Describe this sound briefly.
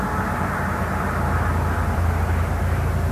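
GE ES44 diesel locomotives heading a freight train, their engines running as a steady low drone that grows gradually louder as the train approaches.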